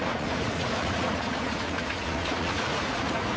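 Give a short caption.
Heavy demolition excavator working a grapple: a steady engine and hydraulic hum under a dense clatter and crackle of tearing, falling aluminium debris.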